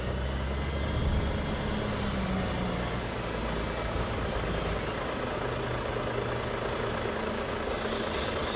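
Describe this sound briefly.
Volvo L60H wheel loader's diesel engine working while it loads snow, its note rising and falling as it revs.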